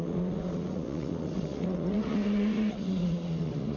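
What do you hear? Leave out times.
Toyota MR2 Turbo's turbocharged four-cylinder engine heard from inside the cabin under hard acceleration.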